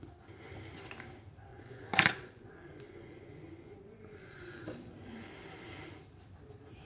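Soft rustling of hands rubbing over skin and working a skincare product between the fingers and palms, with one short, sharp noise about one and a half seconds in.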